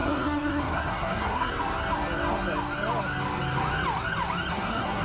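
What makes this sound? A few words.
siren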